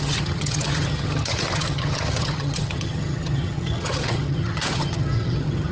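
A thin plastic bag crinkling in short, irregular bursts as a hand rummages in it for cotton swabs.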